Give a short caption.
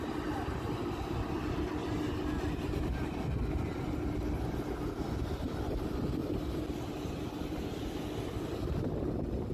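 Steady roar of aircraft engines on an airport apron, mixed with wind on the microphone.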